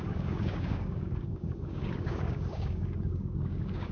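Wind buffeting the microphone as a steady low rumble, over water washing along the hull of a sailboat under sail.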